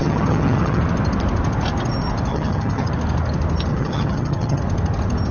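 Bicycle rear freewheel clicking rapidly and steadily as the bike coasts, over a low rumble of the tyres rolling on pavement.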